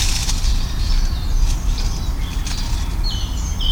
08:59 Berlin, Königsheide, Teich - pond ambience
1 May 2022, ~09:00